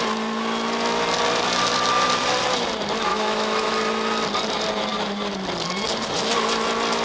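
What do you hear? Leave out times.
Citroën Saxo VTS rally car's four-cylinder engine, heard from inside the cabin, pulling away from the stage start and accelerating hard through the gears. Its pitch climbs with each gear and falls back at every change.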